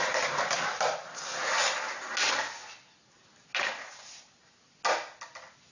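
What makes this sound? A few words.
skateboard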